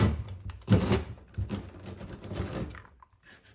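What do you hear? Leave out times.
Minced garlic and oyster sauce sizzling in a frying pan over a steady low hum.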